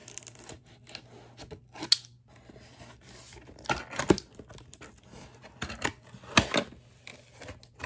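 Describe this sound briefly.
Box cutter slitting the packing tape on a cardboard box and the box flap being pried open: a string of short, sharp, scratchy rips.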